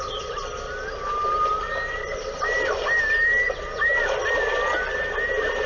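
Birds calling outdoors: several long whistled calls that glide and waver in pitch, over a busier background chatter of lower calls.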